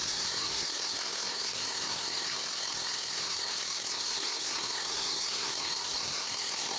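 Milwaukee M18 cordless impact wrench hammering without a break on a rusted axle nut of a disc harrow. Loud, rapid impacting with a steady high-pitched ring over it.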